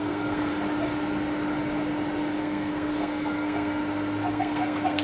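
Metal lathe running with a steady hum while the cutting tool is set up at the toolpost, with a sharp click about four and a half seconds in.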